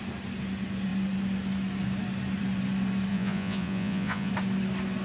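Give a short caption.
Steady cabin hum of an Embraer E190 parked at the gate.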